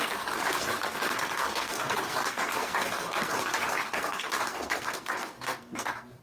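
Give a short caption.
An audience applauding.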